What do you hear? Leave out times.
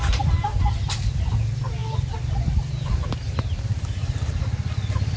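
A flock of native chickens clucking with many short, scattered calls. A steady low rumble runs underneath and is the loudest part.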